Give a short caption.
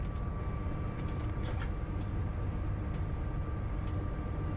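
Locomotive running light, heard from inside its cab.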